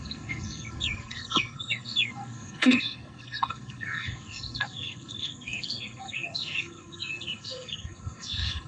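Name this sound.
puppy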